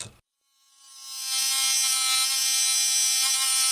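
Handheld rotary tool spinning up about a second in, then running at a steady high-pitched whine with a hiss as its small abrasive cutoff wheel grinds against a hard iron concretion, a wheel too weak to cut it. A short click comes just before.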